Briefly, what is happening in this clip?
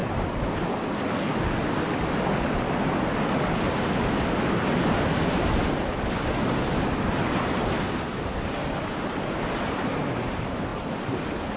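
Whitewater rapids rushing steadily around an inflatable kayak running a river at high flow (about 2050 CFS), with water splashing at the bow. Wind buffets the microphone.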